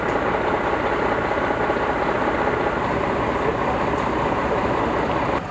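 Fire engine's diesel engine idling steadily, loud and close. The sound drops suddenly about five and a half seconds in.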